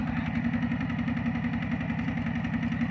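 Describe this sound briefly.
Single-cylinder diesel engine of a two-wheel walking tractor running steadily, its firing strokes a fast, even beat.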